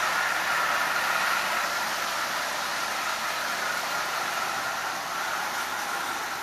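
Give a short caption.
Marx 999 die-cast toy steam locomotive running steadily on tinplate track, with an even motor whine and the rumble of wheels on the rails. The rebuilt motor runs smoothly.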